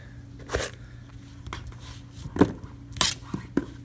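Kitchen knife cutting pineapple on a plastic cutting board: a handful of separate knocks and scrapes, the loudest about two and a half and three and a quarter seconds in, with a quick run of smaller taps near the end.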